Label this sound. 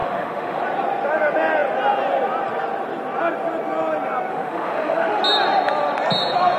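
whistle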